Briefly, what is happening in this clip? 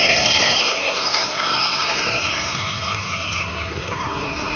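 Axial SCX10 II Deadbolt RC crawler's electric motor and geartrain whining as it crawls up a rocky trail.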